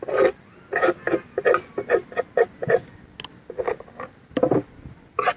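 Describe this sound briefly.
Metal hive tool scraping and prying at a wooden beehive box as it is cleaned out: a long run of short, irregular scrapes and clicks.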